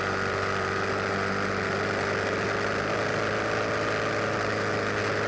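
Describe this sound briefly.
Enduro dirt bike engine running steadily under way, with a constant rush of noise over it.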